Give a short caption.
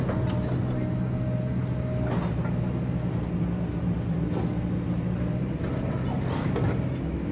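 Kobelco SK200 hydraulic excavator's diesel engine running steadily as it works, digging and loading dirt into a dump truck, with many sharp knocks and clanks from the bucket, boom and dirt.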